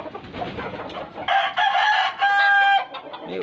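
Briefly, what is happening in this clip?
Gamecock roosters crowing again and again.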